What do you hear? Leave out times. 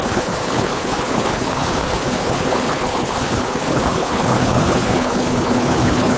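Wind rushing over the microphone of a radio-controlled model plane in flight, with the steady hum of its motor and propeller underneath.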